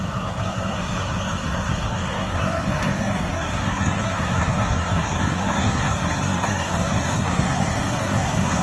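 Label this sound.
combine harvester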